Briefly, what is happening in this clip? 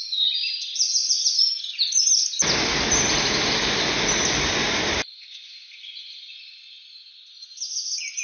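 Several songbirds singing at once in a layered chorus of chirps and trills.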